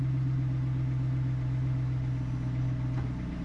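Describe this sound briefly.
The 2005 Cadillac XLR's power retractable hardtop running through its cycle: a steady mechanical hum as the trunk lid lifts and the roof panels rise.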